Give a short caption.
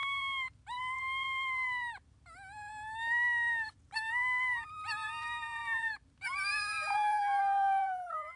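Young Miniature Pinscher puppies howling, their first attempts at it: a run of short, high howls that waver and fall in pitch.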